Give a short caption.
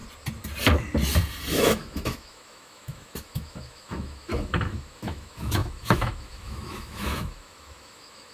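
Furniture being handled on a wooden floor.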